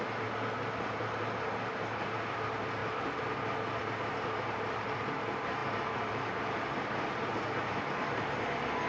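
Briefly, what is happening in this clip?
Tatra T3 tram running, heard from inside the passenger saloon: a steady rumble from the wheels and running gear.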